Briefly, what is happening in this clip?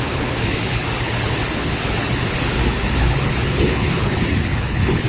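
Steady rushing noise with a strong low rumble throughout.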